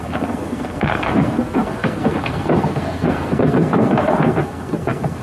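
A run of irregular thumps and knocks as suitcases and boxes are handled and loaded into a car, heaviest between about a half and four and a half seconds in.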